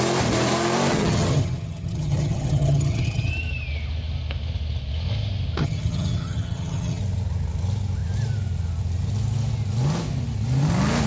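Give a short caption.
Formula offroad buggy's engine revving hard in repeated bursts, each rising and falling in pitch.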